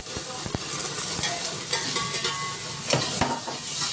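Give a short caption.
Food frying in a hot wok over a gas burner.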